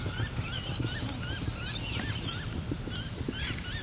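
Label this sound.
bird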